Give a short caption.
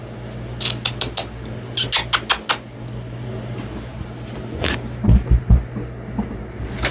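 Pet squirrels scrabbling under a blanket on a bed: quick runs of sharp, scratchy clicks in three bursts.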